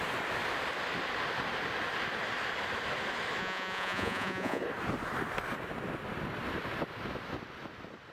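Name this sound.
ambient noise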